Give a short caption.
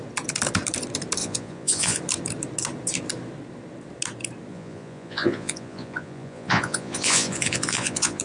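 Typing on a computer keyboard: faint, irregular keystrokes coming in short runs with pauses between them.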